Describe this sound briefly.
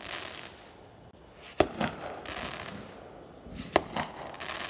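Fireworks going off.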